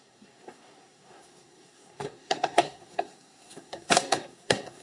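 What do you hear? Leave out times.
Irregular sharp clicks and knocks of a screwdriver working a screw in a Ford Bronco's plastic instrument-cluster housing.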